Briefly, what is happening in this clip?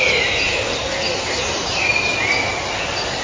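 Birds calling over a steady background hiss of natural ambience.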